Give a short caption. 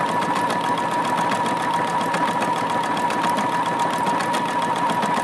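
Juki F600 computerized sewing machine running steadily, sewing a random arrowhead decorative stitch: a steady motor whine under a rapid, even ticking of the needle mechanism.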